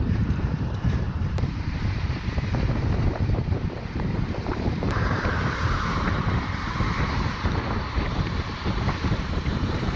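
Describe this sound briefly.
Wind rushing over the microphone of a camera riding on a moving road bicycle, a steady low rumble of noise with no pauses.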